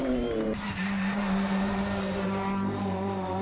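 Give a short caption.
Racing car engines at high revs, one car after another, with the pitch climbing and dropping at each gear change.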